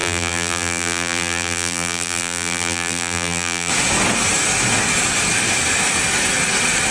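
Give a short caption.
Steady hiss and running noise of a heritage railway locomotive, heard from inside its cab as the train moves.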